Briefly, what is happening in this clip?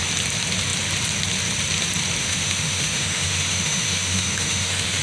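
Steady rain falling on the forest canopy and undergrowth: an even hiss with scattered light drop ticks.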